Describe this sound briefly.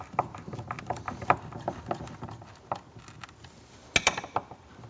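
Small irregular clicks and scrapes of a hand screwdriver turning screws through a steel drawer runner into the cabinet side.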